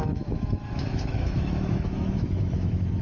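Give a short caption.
Cattle mooing several times over a running engine.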